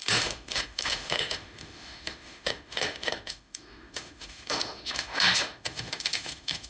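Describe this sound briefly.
Irregular clicks and taps of a small screwdriver backing screws out of a Dell Latitude 5440 laptop's plastic inner shield, with the plastic parts clacking as they are handled and lifted out.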